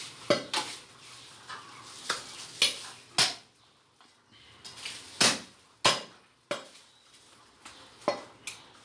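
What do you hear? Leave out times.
A butcher's cleaver chopping through goat meat and bone on a round wooden chopping block: about ten sharp chops at irregular intervals, some in quick pairs.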